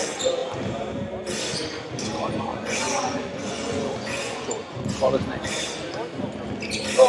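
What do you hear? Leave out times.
Basketballs bouncing on a gym floor in irregular hits, over a background murmur of voices in a large, reverberant gymnasium.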